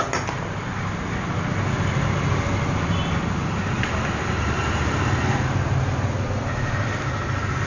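Three quick clicks as plastic PVC pipe fittings are handled and set down, then a steady low rumble.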